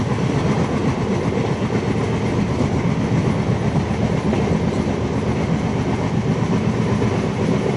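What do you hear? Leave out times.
LHB passenger coach running at speed, its wheels clicking and rolling over the rails, heard from the open coach doorway.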